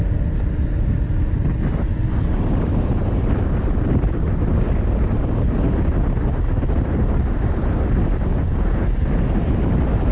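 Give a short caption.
Steady, loud wind rush on a handlebar-mounted camera's microphone as a bicycle rides along a paved lane, mixed with the rumble of its tyres on the tarmac.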